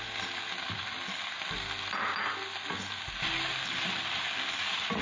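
Chicken, onion and chopped green capsicum sizzling in oil in a non-stick pan while a wooden spatula stirs them, scraping against the pan. A few sharper scrapes stand out about two seconds in and again near the end.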